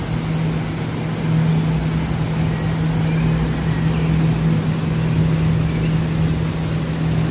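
A steady low hum over an even hiss of running water, the constant sound of a home waterfall feature.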